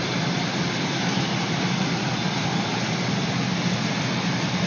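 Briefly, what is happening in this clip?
A steady low machine hum with a constant hiss behind it, unchanging throughout.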